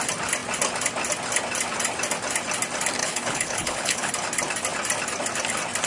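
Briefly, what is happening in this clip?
Rapid, steady mechanical ticking, like a watch movement running.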